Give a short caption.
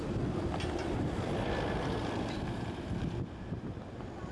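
A tram running away along the street.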